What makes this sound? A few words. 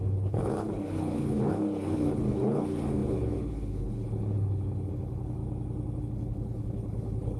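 car exhaust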